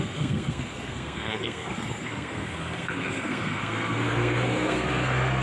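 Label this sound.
vehicle engine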